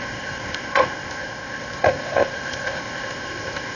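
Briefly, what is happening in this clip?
A handful of sharp clicks and taps from fishing tackle being handled in a canoe.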